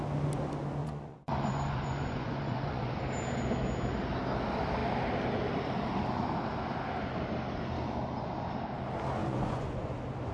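Road traffic noise from cars on a multi-lane road, with a steady low engine hum under it. The sound drops out for a moment about one and a half seconds in, then picks up again.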